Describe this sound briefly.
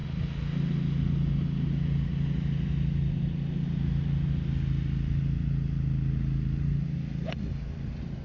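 Steady engine drone of a riding greens mower.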